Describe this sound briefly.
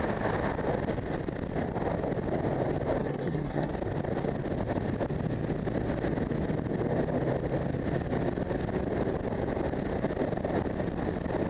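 Motorcycle engine running under way.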